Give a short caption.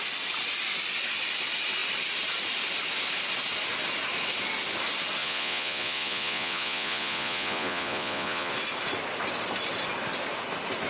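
Saxon IV K narrow-gauge steam locomotive starting away with its train, steam hissing loudly from its open cylinder drain cocks.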